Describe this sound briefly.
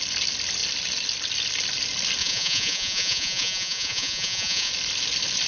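Flour-coated baby back ribs deep-frying in oil set to 350: a steady sizzle with fine crackle from the bubbling oil.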